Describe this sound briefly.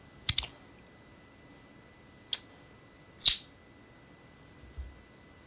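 Compoform V3 slider fidget's metal plates snapping across one another, making about ten sharp clicks at uneven intervals, some loud and a few faint.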